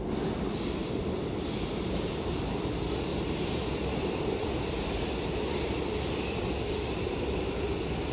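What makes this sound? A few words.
metro train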